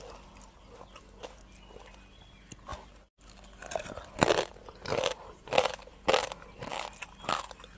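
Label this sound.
chewing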